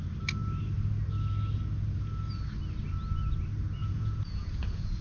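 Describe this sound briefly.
Pond-side outdoor ambience: a steady low rumble underneath.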